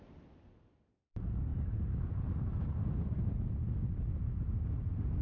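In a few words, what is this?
car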